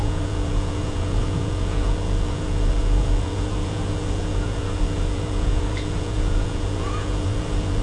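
Steady electrical hum with an even hiss and several constant tones, the background noise of the recording setup, with no speech.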